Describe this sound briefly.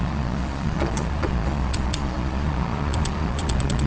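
Steady low hum of a small electric fan running.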